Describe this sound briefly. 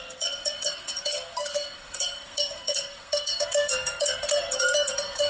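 Sheep bells clanking and jingling irregularly as a grazing flock moves its heads, several bells of a few different pitches ringing over one another.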